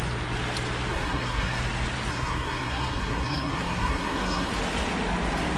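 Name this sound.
seaside ambience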